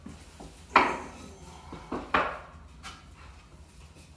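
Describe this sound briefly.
Wooden blocks and boards knocking and clunking as they are set down and shifted against the radiator's wooden cribbing: four or so separate sharp knocks.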